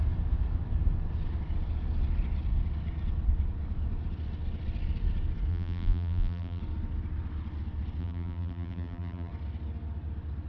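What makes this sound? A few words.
diesel locomotive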